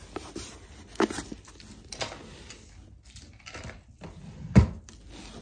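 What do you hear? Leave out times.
Cardboard shipping box being opened: packing tape slit and torn, and the cardboard flaps scraped and rustled in short strokes.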